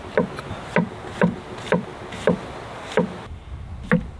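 A kitchen knife chopping through mushrooms onto a wooden cutting board: a steady run of sharp knocks, about two a second.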